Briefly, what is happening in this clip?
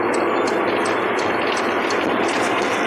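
Steady road and tyre noise of a car driving along a highway, with light clicking rattles throughout.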